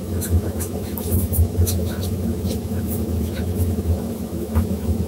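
Scratchy stylus strokes on the screen of a Huion Kamvas Pro 19 pen display, short and irregular with the odd tap of the nib, over a steady low hum.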